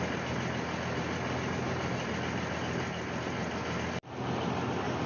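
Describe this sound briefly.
Heavy diesel machinery running steadily.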